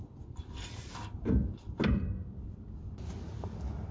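Two metal clunks about half a second apart, the second sharper with a short ring, as the driveshaft's U-joint yoke is fitted against the pinion flange of a Ford 8.8 rear axle.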